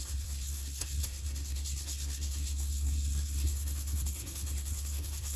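Dry brush rubbing and tapping over a gold-leafed paper card, brushing off the loose gold leaf that has not stuck to the glue: a light, continuous scratchy rustle, with a couple of small ticks about a second in.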